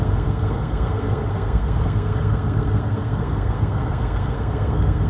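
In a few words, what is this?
room noise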